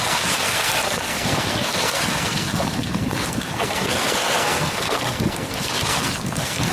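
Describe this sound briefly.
Small waves washing up onto a pebble shore.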